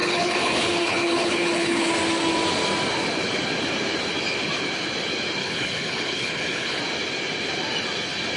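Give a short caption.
Freight train passing close by at speed.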